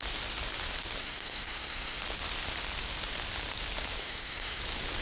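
Steady rain falling, an even soft hiss, with one sharp tap a fraction of a second in and a few faint ticks of single drops after it.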